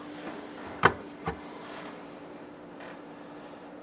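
A beer can being taken off a crowded refrigerator shelf: two sharp knocks about a second in, half a second apart, the first the louder, under a faint steady hum.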